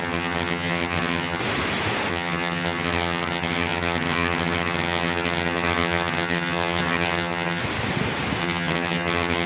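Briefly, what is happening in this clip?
Steady rushing noise of wind, with an uneven low rumble from the wind buffeting the microphone.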